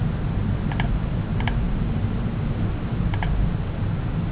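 A few computer mouse-button clicks, each a quick double tick of press and release, placing points of a polygon outline, over a steady low background hum.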